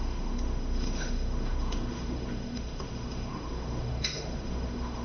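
Close-up eating sounds from spaghetti and meatballs in sauce: soft wet chewing and slurping with small mouth clicks. About four seconds in comes one sharp, ringing clink of a fork against the plate.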